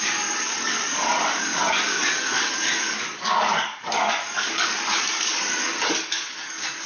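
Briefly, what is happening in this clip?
A small dog barking repeatedly at irregular intervals.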